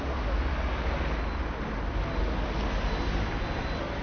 Waiting for a police siren, but there were none.